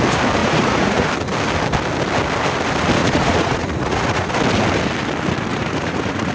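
Steady rush of wind buffeting the microphone of a moving vehicle, with the vehicle's running noise underneath.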